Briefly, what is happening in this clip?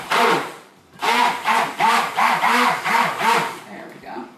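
Hand-held stick blender pulsed in quick short bursts, about eight of them, in a cup of cold process soap batter, its motor pitch rising and falling with each pulse as it mixes colourant into the batter.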